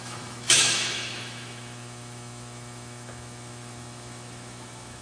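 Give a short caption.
Steady electrical mains hum.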